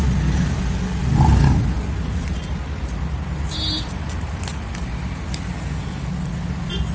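Steady low rumble of road traffic, swelling about one and a half seconds in, with faint clicks of newspaper being handled and folded.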